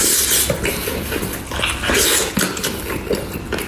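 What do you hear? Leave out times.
Close-miked eating sounds: wet chewing, lip-smacking and gnawing as meat is bitten off a large cooked bone, in an irregular run of smacks.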